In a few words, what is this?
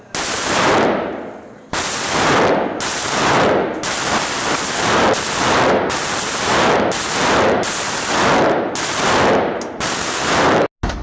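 gunshot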